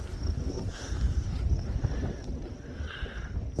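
Storm wind buffeting a phone's microphone: a steady, uneven low rumble.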